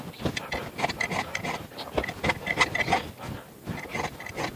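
Round chainsaw file rasping across the cutters of a saw chain in a series of short strokes: the chain is being hand-sharpened.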